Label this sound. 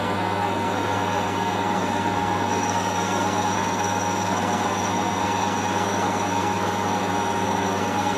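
lathe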